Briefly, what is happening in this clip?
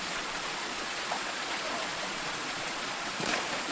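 Steady rush of water pouring over a small weir into a canal.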